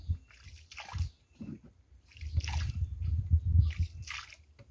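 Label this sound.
rowing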